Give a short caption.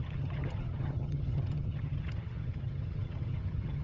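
Steady low wind rumble on the microphone of a camera riding on a mountain bike's handlebars, mixed with the rumble of the bike rolling over a grassy dirt track and small clicks and rattles from the bike.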